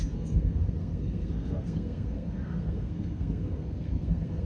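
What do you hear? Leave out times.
Airliner cabin noise on approach: a steady low rumble of engines and airflow, with scattered faint clicks over it.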